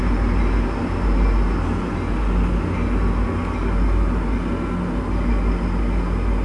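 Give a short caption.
Diesel train moving away, its engine a steady low drone that slowly grows fainter.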